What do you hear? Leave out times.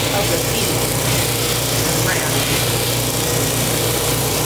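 Pneumatic drum sander running with a steady motor hum while small intarsia wood pieces are held against the spinning sanding sleeve. The hiss of sanding comes and goes several times as the pieces touch the drum and lift off.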